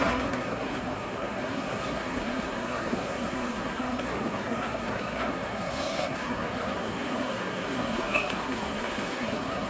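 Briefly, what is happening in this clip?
A JCB 4DX backhoe loader's diesel engine runs steadily under load while the backhoe arm digs and lifts soil.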